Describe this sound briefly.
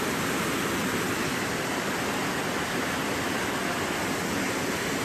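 Mountain-stream cascade of white water pouring down steep rock slabs: a loud, steady rush that does not change.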